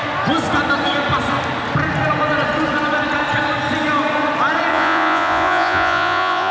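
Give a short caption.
Basketball bouncing on a hardwood gym floor during play, with voices talking throughout.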